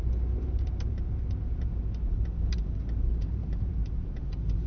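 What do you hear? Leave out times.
Car driving, heard from inside the cabin: a steady low road and engine rumble.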